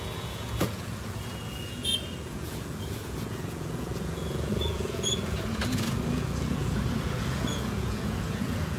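Steady roadside traffic rumble from passing cars and motorbikes, with a sharp click a little under a second in and a brief high chirp about two seconds in.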